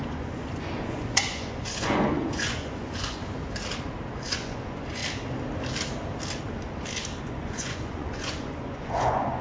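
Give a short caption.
Gorilla biting and chewing crisp green leafy stalks.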